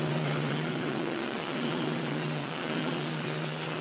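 A steady low electrical hum with a constant hiss over it, the noise of a worn archival film soundtrack.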